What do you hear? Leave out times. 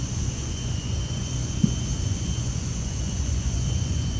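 A chorus of rainforest insects drones steadily at a high pitch, over a faint low rumble.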